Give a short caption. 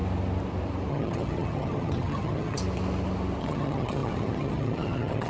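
Badminton rally.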